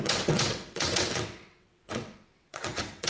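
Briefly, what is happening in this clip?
Triumph Gabriele 25 manual typewriter being typed on: long runs of rapid key and typebar clacks, broken by short pauses between lines. A few scattered clicks come first as the paper is wound in.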